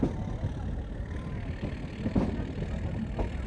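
Meter-gauge train running: a steady low rumble with irregular knocks, strongest a little past halfway.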